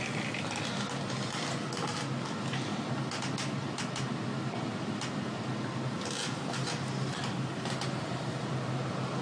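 Homebuilt 3CPX5000A7 high-power tube amplifier running, with a steady low hum and air noise from its power supply and cooling. Scattered light clicks come and go over it.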